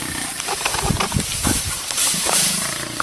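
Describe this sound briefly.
Lion and spotted hyena vocalizations in a confrontation: growls and snarls.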